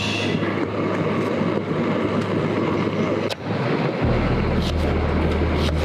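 Steady noise of sea surf and wind. A brief rustle of paper towel being pressed down in a steel bowl comes at the start, a few light clicks follow, and a low steady hum joins about four seconds in.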